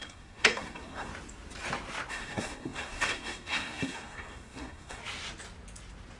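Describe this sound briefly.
Scattered clicks, rustles and light knocks of wiring being handled and moved over a refrigerator's cooling unit and sheet-metal cabinet.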